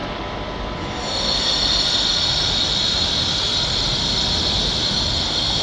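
Moscow metro train approaching through the tunnel toward the platform: a steady rumble with a high hiss that grows louder about a second in.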